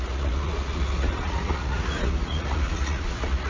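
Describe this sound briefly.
CSX freight train rolling by, a steady rumble of wheels and cars on the rails with a faint thin squeal here and there.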